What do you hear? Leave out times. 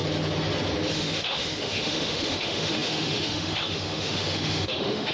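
Noodles sizzling in a smoking wok over a gas flame, with a long metal ladle scraping and clanking against the pan at irregular moments. A steady low hum runs underneath.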